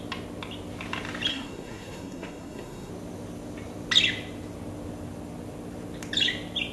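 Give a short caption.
Pet budgerigars chirping in quick, irregular runs of short tweets with pauses between, over a faint steady hum.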